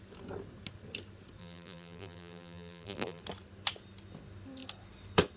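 Scattered light clicks and taps of plastic objects being handled at a table, with a sharp click about five seconds in.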